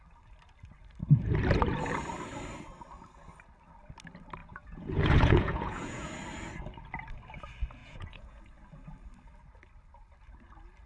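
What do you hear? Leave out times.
A diver's exhaled air bubbling underwater.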